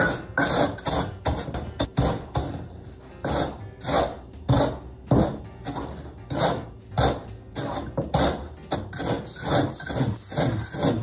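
Wooden pestle pounding and grinding Rice Krispies in a wooden mortar, crushing the cereal to a powder: irregular knocks and scraping grinds, busier in the second half.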